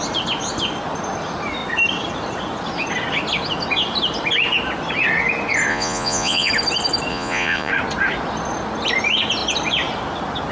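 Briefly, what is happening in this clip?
Several wild songbirds singing and chirping, with short trills and calls overlapping one another throughout.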